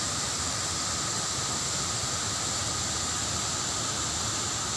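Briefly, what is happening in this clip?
Floodwater pouring down a dam spillway in full flow and churning into the river below: a steady, loud rush of water.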